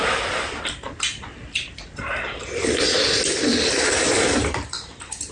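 Slurping kalguksu noodles, with a long, loud slurp from about three seconds in and a few short clicks before it.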